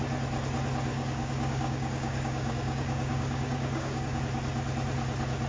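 Audi D2 S8's 4.2-litre V8 idling steadily through its freshly reinstalled exhaust, on its first run after a six-speed manual swap.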